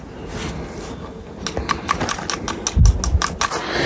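Flint and steel being struck again and again to throw sparks: quick sharp clicks, about six a second, in two runs with a pause between, and a single low thump about three seconds in.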